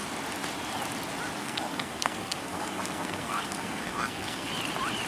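Female mallard ducks feeding in a rain puddle and wet grass: a few faint dabbling clicks and several short, soft rising chirps over a steady hiss.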